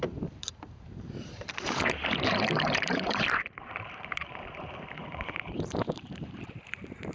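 Wind buffeting the microphone and sea water sloshing and splashing around a sea kayak's bow in wind chop. A louder rush of splashing starts about one and a half seconds in and stops suddenly about two seconds later.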